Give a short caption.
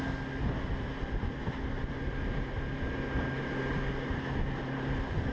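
Honda 90 four-stroke outboard motor running steadily at speed, pushing a small boat, over wind buffeting the microphone and the hiss of spray from the wake.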